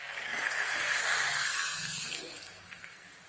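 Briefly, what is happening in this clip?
Raw boneless chicken cubes tipped into hot oil with fried garlic paste in a frying pan, setting off sizzling.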